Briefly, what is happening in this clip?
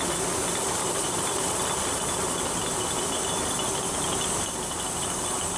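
Semi-automatic rotary glass-bottle washing machine running, its drum turning used beer bottles past the brush heads: a steady hissing rush with a faint mechanical hum beneath.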